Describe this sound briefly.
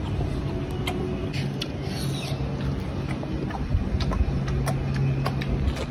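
Scattered light clicks and crackles of Manila tamarind (kodukapuli) pods being split and peeled by hand, over a low steady hum.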